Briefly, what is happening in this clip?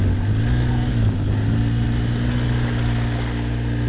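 Quad (ATV) engine running under way in four-wheel drive, its pitch dipping and coming back up several times as the throttle eases and opens again.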